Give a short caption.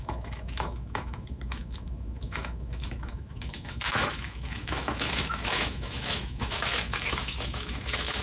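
Plastic shrink wrap on a Blu-ray case crinkling and tearing as it is handled and removed.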